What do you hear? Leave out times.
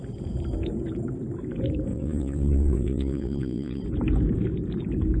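Underwater sound of a scuba diver breathing through a regulator: exhaled bubbles rumbling in waves, with a scatter of short clicks and a faint hiss that comes and goes with the breaths.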